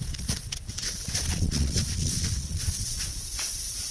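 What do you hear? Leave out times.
Horses moving about and feeding close to the microphone: hoof steps on wet snow and mud, scattered sharp clicks, and uneven low swells of sound.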